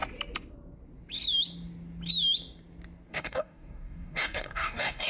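Quaker parrot (monk parakeet) calling: a few quick chirps, then two whistled notes that dip and rise in pitch, a short note, and a run of rapid harsh chattering calls near the end.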